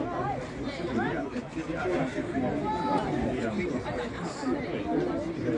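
Indistinct chatter of football spectators, several voices talking over one another with no clear words.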